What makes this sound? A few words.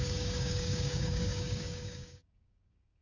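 lathe sanding disc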